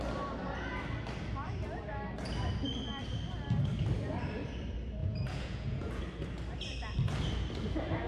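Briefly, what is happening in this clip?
Pickleball paddles hitting plastic balls and balls bouncing on a hardwood gym floor, many sharp pops scattered irregularly from several courts at once, echoing in a large hall over the chatter of voices.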